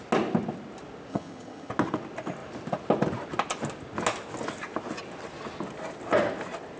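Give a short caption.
Plastic push-pin retainers being pried out of a plastic inner fender liner with a trim tool: scattered clicks, snaps and knocks.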